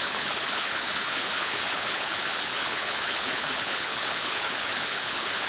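A waterfall sliding and splashing down a steep rock slab, a steady, unbroken rush of white water.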